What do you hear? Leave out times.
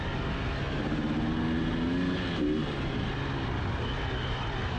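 Husqvarna TE300i two-stroke dirt bike engine under way, its pitch rising and falling several times as the throttle is worked, over a steady rushing noise.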